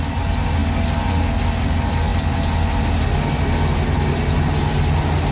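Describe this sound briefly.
MerCruiser 5.7-litre EFI V8 inboard engine idling steadily and smoothly, running on its newly installed alternator.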